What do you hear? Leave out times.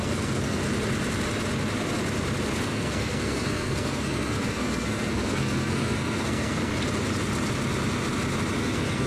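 Tractor engines and a trailed forage harvester working together, a steady drone of engine and machinery as grass is chopped for silage.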